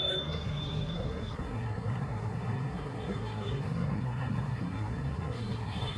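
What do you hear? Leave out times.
Steady low rumble of street-stall background noise with faint voices behind it.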